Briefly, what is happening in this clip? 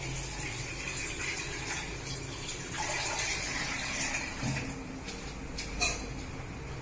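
Water being poured into a metal pressure cooker over chickpeas, with a few sharp clinks of the pot.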